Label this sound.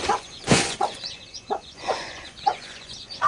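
chicken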